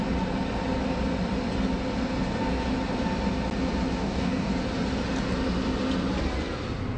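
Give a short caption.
Deutz Fahr 8280 tractor engine running steadily, heard across several shots. A thin steady whine sits over the low engine sound in the first stretch.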